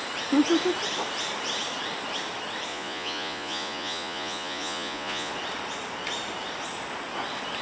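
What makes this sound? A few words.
animal chirping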